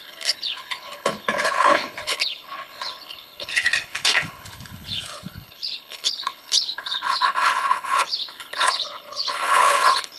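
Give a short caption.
Pencil scratching on a wooden board in repeated short strokes, tracing a curve around a round disc.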